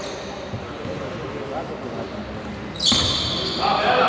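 Spectators talking and a basketball bouncing in a large, echoing sports hall during a free throw. About three seconds in, a sudden louder burst: a shrill whistle over louder voices.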